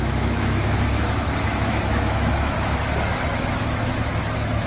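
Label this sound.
diesel engine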